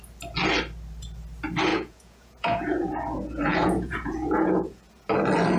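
A utensil stirring and scraping gravy in a cast iron skillet, in several short strokes with brief pauses between them.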